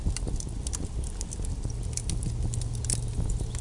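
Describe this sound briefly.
Campfire crackling: irregular sharp pops and snaps of burning wood over a low, steady rumble.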